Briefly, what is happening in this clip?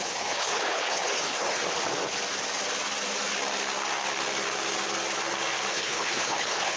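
Eurocopter AS350 B3 Écureuil helicopter flying with a caravan slung from its cargo hook: steady rotor and turbine noise that slowly fades as it moves away.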